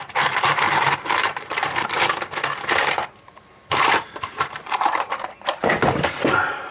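Small tools and a handheld radio's circuit board being handled: irregular clicks, clinks and scraping. There is a brief pause a little before the middle, and two sharper knocks come later.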